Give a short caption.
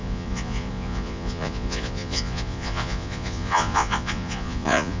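Two sharp slaps or knocks.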